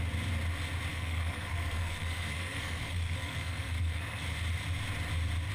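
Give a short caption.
Mini being driven at speed on a winding road, with engine, tyre and wind noise mixing into a steady rush.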